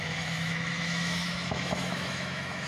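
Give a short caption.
A motor vehicle's engine running nearby.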